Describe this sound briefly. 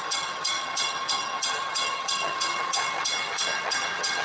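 South Australian Railways Rx-class steam locomotive approaching with a passenger train.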